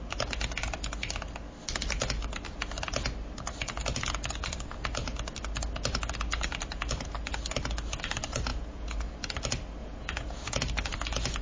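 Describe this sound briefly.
Fantech MAXFIT61 mechanical keyboard with lubed Outemu red switches and Cherry-profile keycaps, modded with tape, foam and silicone dampening, being typed on in a fast, continuous run of keystrokes.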